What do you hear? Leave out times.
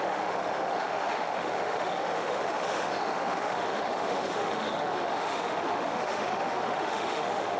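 MBTA Orange Line subway train pulling into an underground station: a steady rumble of steel wheels on rail.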